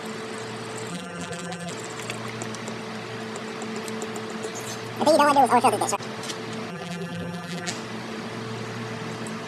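Motor oil pouring from a plastic jug through a funnel into the engine's oil filler, faint over a steady low hum. The pouring pauses around the middle, where a brief voice is heard, and starts again near the end.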